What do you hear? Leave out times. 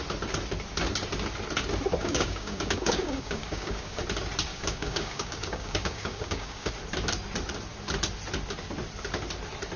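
Rock pigeons cooing while they feed, with many small clicks and taps of beaks pecking food off a hard tiled floor.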